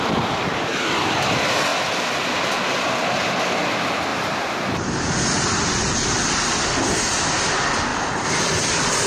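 Strong monsoon wind and heavy rain, a loud, steady rushing noise with wind buffeting the microphone. The sound changes abruptly about halfway through.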